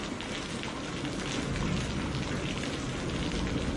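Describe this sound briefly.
Heavy rain falling steadily, a dense patter of individual drops over a continuous hiss.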